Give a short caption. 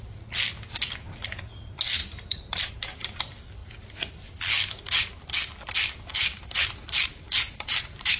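Hand ratchet clicking as it works the camshaft timing-sprocket bolts on a small-block Chevy engine.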